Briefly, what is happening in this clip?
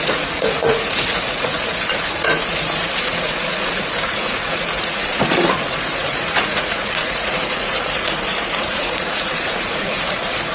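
Duck and chicken pieces sizzling in sauce in a wok.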